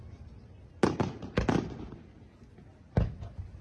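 Aerial firework shells bursting in a display: four sharp bangs, one about a second in, two close together just after, and one more about three seconds in, each followed by a short rumbling echo.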